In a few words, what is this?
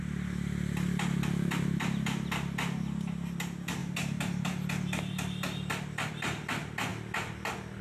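hammer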